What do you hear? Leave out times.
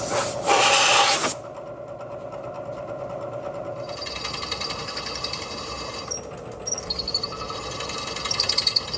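Milling machine spindle running with a steady hum while a drill cuts out broken studs from an exhaust manifold flange, with intermittent scraping as it bites.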